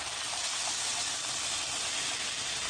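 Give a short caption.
Ghee sizzling in a nonstick kadai around browned onion paste and freshly added dry spices and ginger-garlic paste.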